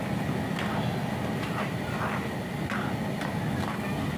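Steel ladle stirring chicken karahi in a metal pan, clinking and scraping against the pan a few times a second at irregular intervals, over a steady low rumble.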